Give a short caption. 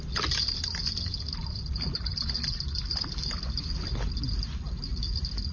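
Insects droning steadily at a high pitch over a low rumble.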